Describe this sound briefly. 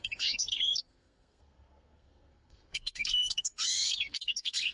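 European goldfinch singing: phrases of fast, varied, high twittering and trills with short pauses between them.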